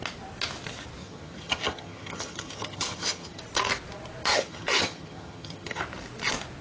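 A strip of paper crinkling and creasing as it is folded by hand: scattered short rustles and crackles, the loudest about four and a half seconds in.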